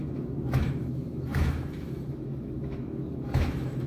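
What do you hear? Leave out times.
Hammer blows on hot steel at the anvil, flattening a forged steel alligator: five strikes at uneven spacing, each with a short ring, over a steady low hum.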